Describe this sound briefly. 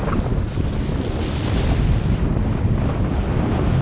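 Wind rushing over the camera microphone on a fast downhill mountain-bike descent, mixed with the rumble of tyres on a grassy dirt track and small knocks from the bumps.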